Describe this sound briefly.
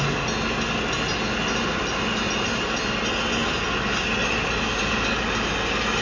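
A tugboat's diesel engines drone steadily as it pushes a grain barge past.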